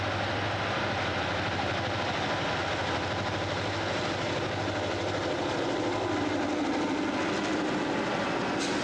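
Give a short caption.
A freight train passing close by.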